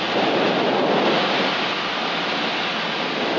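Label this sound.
light aircraft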